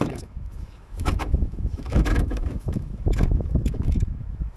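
Sheet-steel rain head being handled and its back edge bent over with a hand tool: a handful of sharp metallic clanks and rattles over a steady low rumble.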